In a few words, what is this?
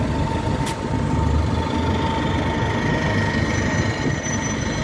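bus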